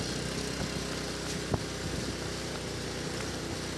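Motorbike engine running steadily at low speed, with one sharp click nearly two seconds in.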